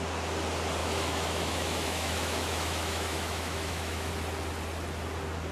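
Lake waves breaking and washing against a concrete seawall: a steady rushing surf.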